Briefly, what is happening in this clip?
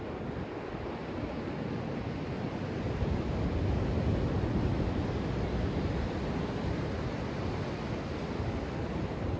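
Ocean surf breaking offshore and washing up the sand right at the microphone.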